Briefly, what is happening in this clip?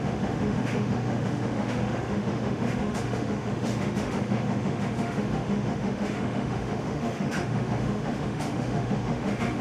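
Steady machine-like hum with several constant low tones, unchanging throughout, with a few faint scattered ticks.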